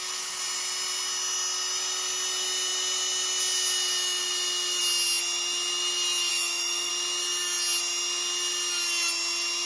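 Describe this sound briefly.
Handheld rotary tool running with a steady high whine as its small sanding drum works a little steel knife blade.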